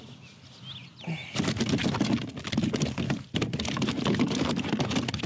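A landed northern snakehead being unhooked and handled in a plastic kayak: dense crackling knocks and rustling as the fish and hands move against clothing and the hull, starting about a second in.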